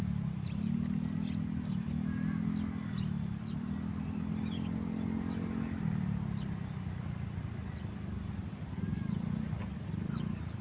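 An engine running steadily, its low hum rising and falling in pitch every second or so. Faint high chirps and a thin high buzz sit behind it.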